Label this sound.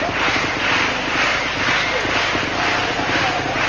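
clapping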